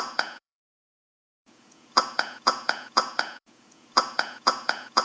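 Three quick runs of sharp, ringing taps, evenly spaced at about four a second, with short silences between the runs.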